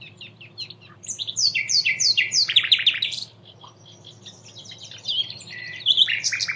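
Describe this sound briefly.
Common nightingale (Luscinia megarhynchos megarhynchos) singing.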